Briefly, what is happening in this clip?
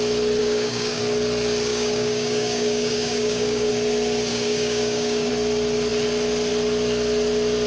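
Sheep-shearing handpiece driven from an overhead shearing plant through a drop tube, running steadily with an even mechanical whine as its comb and cutter clip the dags and crutch wool from a lamb.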